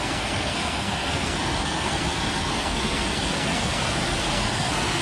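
Loud, steady rush of fast-flowing river water, an even roar with no breaks.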